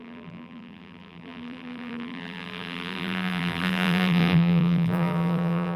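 Renault Clio Ragnotti rally car's four-cylinder engine under power, getting louder as the car climbs toward and past the microphone. Its pitch drops as the car goes by, about four seconds in, and it keeps pulling hard as the car drives away round the bend.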